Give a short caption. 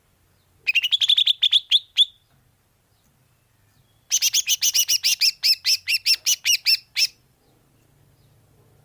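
Green leafbird (cucak ijo) lure call.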